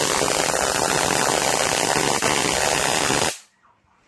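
High-voltage arc drawn from a ZVS driver's flyback transformer with a bottle-and-bucket capacitor connected: a loud, steady, dense crackling buzz that cuts off suddenly about three and a half seconds in.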